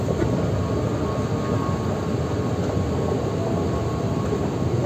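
Metro station escalator running with a steady low rumble, mixed with the busy hum of the station hall and a faint steady tone.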